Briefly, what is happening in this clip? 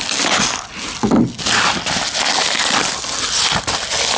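Padded paper bubble mailer being torn open and rummaged through, the paper crinkling and tearing in short irregular strokes, with stiff plastic blister packs of fishing lures rustling and clicking as they are pulled out.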